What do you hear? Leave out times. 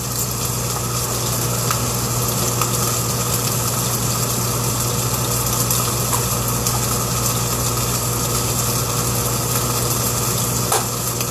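Beef bulgogi frying in a pan.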